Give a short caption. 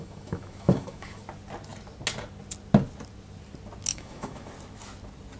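Paper and a plastic set square being handled and laid on a tabletop: a scattered series of short, light clicks and taps with faint rustling.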